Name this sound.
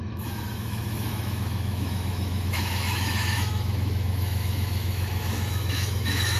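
diesel locomotive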